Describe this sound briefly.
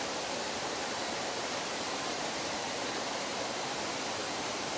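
Waterfall: falling water making a loud, steady rushing noise that holds even throughout.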